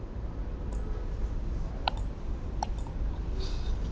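Computer mouse clicks: three sharp, separate clicks about a second apart, then a fainter one near the end, over a low steady hum.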